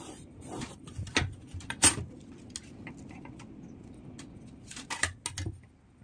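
Scattered sharp clicks and light knocks of a steel ruler, pencil and measuring tape being handled and set down on a hard tabletop. The loudest knock comes about two seconds in, with small flurries of clicks near five and seven seconds.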